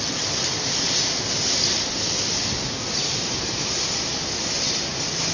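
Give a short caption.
Steady rushing noise of wind on the microphone, over a low rumble from a distant approaching subway train.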